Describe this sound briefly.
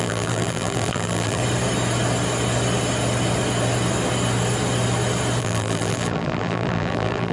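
Rolled-ice-cream machine's refrigeration unit running with a steady low hum.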